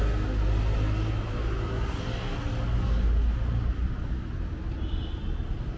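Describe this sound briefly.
City street traffic: a steady rumble of passing cars.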